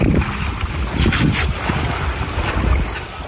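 Wind buffeting the microphone, with water splashing as wading boots step through the shallows while a seine net is dragged ashore.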